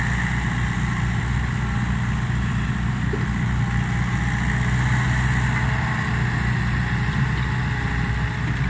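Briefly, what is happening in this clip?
Diesel engines of a Komatsu crawler excavator and an Isuzu dump truck running steadily.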